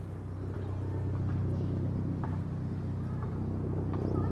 Contención Island Day 75 outer northeast - Walking to the sounds of Contención Island Day 75 Saturday March 20th
The Poplars Roseworth Avenue The Grove Moor Road North St Nicholas Avenue Rectory Grove
The street footballers bounce and shout
helicopter drones
below a single con-trail
The beech hedge glows
burnished copper
a mother and son run laps